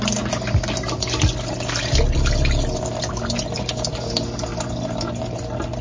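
Water splashing and dripping in many small irregular ticks as perch fillets are rinsed and drained, over a steady hum.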